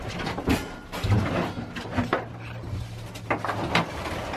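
A flock of pen-raised quail fluttering and scrambling in a small block-walled pen, with sharp knocks and scuffs from a pole net and footsteps on the plywood floor. A low steady hum runs for about two seconds in the middle.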